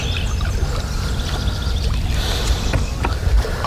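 Low, steady outdoor rumble aboard a small fishing boat, with two short knocks about three seconds in.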